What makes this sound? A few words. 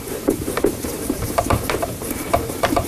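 screwdriver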